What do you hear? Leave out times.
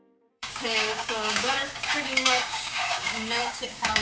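Food sizzling in a frying pan while a utensil stirs and scrapes in it, giving short squeaky scrapes and clicks over the hiss.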